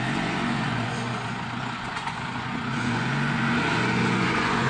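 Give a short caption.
Holden Colorado ute's engine working at low speed through a deep, muddy rut, its revs rising and falling again and again as it crawls.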